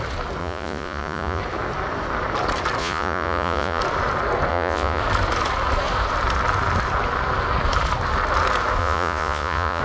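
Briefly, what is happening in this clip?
Wind rushing on the microphone of a moving bicycle, over a steady hum of city street traffic.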